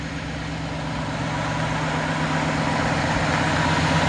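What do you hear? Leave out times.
1956 Ford Fairlane Victoria driving past at low speed.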